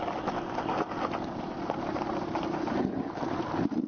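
Dirt bike engine running steadily at low speed, mixed with wind noise on the microphone.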